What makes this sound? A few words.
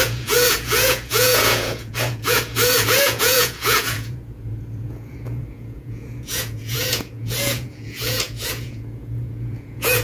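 servo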